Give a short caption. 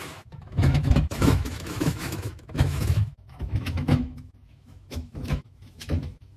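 Hands unpacking fruit: crinkling plastic bag and rustling foam mesh sleeves, with many small clicks and knocks of fruit and cardboard boxes being handled.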